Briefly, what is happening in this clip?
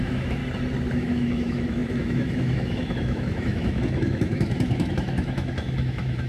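A Siemens Vectron electric locomotive runs past hauling a long intermodal freight train of pocket wagons loaded with truck trailers.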